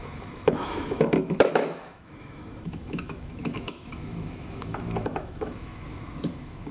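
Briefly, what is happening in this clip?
A metal screwdriver scraping and prying at the plastic cell holder and cylindrical lithium-ion cells of a Ryobi 40V battery pack, working the cells loose.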